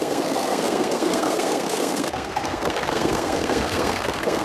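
Sled sliding fast over icy snow: a steady, loud scraping rumble.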